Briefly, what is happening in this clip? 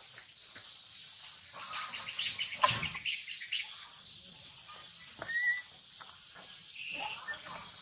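Steady high-pitched insect chorus, with scattered short clicks and taps over it.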